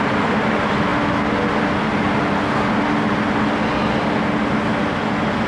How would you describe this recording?
Platform ambience, voices, trains passing by. Tech Note : Sony PCM-D100 internal microphones, wide position.